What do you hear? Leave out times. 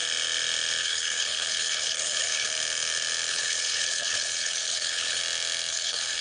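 Flame-heated model Stirling engine running steadily, a continuous mechanical whir made of several high steady tones.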